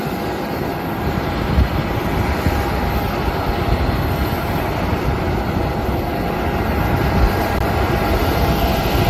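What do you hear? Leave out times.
Boeing 737 jet engines on an airport ramp.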